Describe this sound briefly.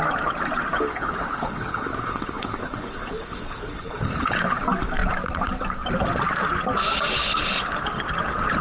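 Scuba diver breathing through a regulator, heard through an underwater camera housing.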